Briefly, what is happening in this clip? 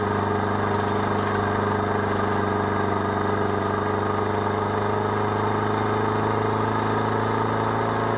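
Land Rover Defender 110's remapped TDCi diesel engine pulling under load while towing a tractor on a trailer.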